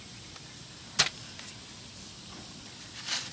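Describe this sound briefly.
Footsteps and rustling in grass as a person walks up and kneels.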